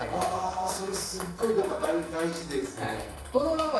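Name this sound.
table tennis ball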